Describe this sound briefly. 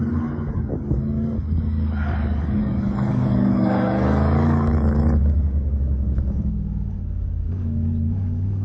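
Third-gen Pontiac Firebird's engine driven hard through an autocross course, its pitch repeatedly climbing and dropping as the throttle comes on and off between corners.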